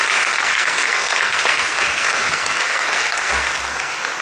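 Audience applauding: a dense patter of many hands clapping that slowly fades toward the end.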